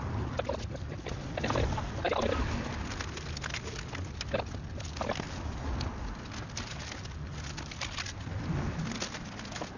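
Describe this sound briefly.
Scattered rustling, scraping and knocking as insulation board offcuts and a foil-covered wheel arch box are handled against a van's bare metal wall, with a few louder bumps spread through.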